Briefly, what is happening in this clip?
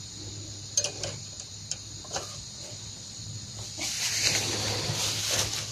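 Insects trilling steadily in the background.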